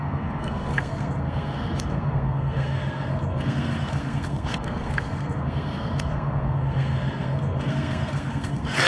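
A person breathing heavily close to the microphone, a breath about every second, over a steady low hum, with a short louder rustle about eight and a half seconds in.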